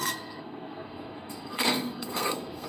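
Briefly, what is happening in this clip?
Steel pipes clanking and clinking against each other and the floor as they are handled.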